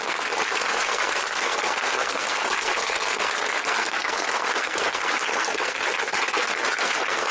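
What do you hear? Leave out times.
Applause.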